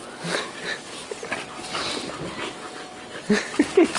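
Two dogs play-fighting: soft breathy panting and scuffling, then several short, sharp dog vocalizations near the end.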